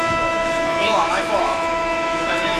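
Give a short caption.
Paris Métro door-closing warning buzzer.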